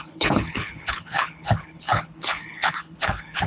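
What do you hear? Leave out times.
A fork stirring a crumbly mix of ground cereal, sugar and melted butter in a stainless steel bowl.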